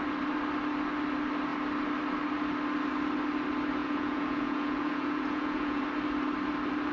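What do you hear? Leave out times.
Steady hum of a running appliance, one low tone over a light hiss that never changes.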